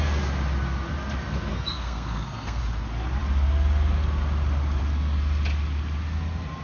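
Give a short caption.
Side-loader garbage truck's diesel engine pulling away and driving off.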